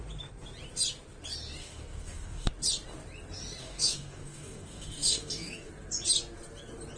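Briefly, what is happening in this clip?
Young sparrow chirping.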